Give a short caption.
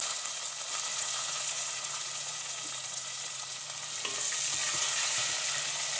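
Chopped onions sizzling in hot oil with whole spices in a pan: a loud, steady, high hiss.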